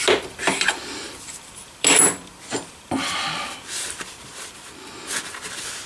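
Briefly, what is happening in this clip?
Shop rag rubbing and wiping over the sliding surfaces of an Atlas 10F lathe tailstock, a run of short, irregular scrubbing strokes that wipes off the grit and oil left from stoning.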